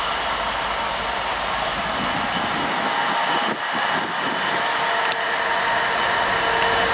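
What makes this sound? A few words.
freight train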